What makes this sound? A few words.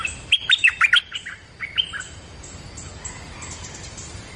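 bulbul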